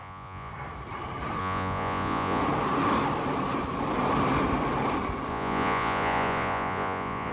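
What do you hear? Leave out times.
Tsukuba Express 1000 series electric train running through the station without stopping.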